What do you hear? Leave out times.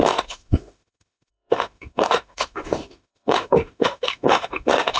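A person eating chicken close to the microphone: crunchy bites and chewing in short clusters, with dead silence between them.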